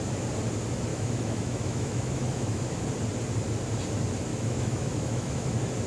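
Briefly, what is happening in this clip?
Steady drone of a ship's machinery: a constant low hum with a rush of noise over it, unchanging throughout.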